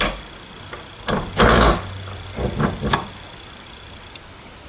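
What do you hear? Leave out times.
Bench vise being tightened on the swivel nut of a stainless steel flex pipe: a string of metal clicks and clanks from the sliding vise handle and the corrugated pipe.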